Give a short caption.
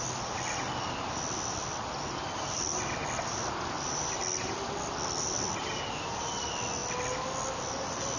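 Insects chirping outdoors: a steady, high-pitched pulsing chorus.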